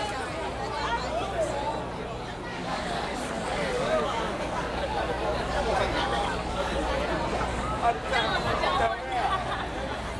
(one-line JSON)
{"title": "Ketagalan Boulevard, Taipei - Farmers' protests", "date": "2011-07-16 21:30:00", "description": "Farmers' protests, Sony ECM-MS907, Sony Hi-MD MZ-RH1+ Zoom H4n", "latitude": "25.04", "longitude": "121.52", "altitude": "8", "timezone": "Asia/Taipei"}